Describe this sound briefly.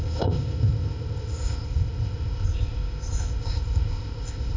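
Dry leaves crackling and rustling as a baby macaque handles and mouths a large dry leaf.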